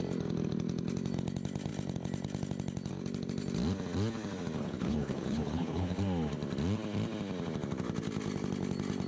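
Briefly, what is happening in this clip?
Stihl 015 chainsaw's small two-stroke engine running continuously after its rebuild, revved up and back down several times while the carburetor's high and low jets are adjusted.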